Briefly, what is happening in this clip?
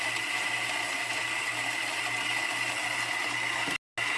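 Baratza Forté BG coffee grinder running at a coarse, Chemex-style setting, its burrs grinding coffee beans.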